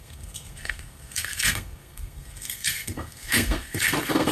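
Adhesive Chalk Couture silkscreen transfer being peeled carefully off paper: quiet crackly peeling and rustling in short strokes, starting about one and a half seconds in and coming thicker near the end.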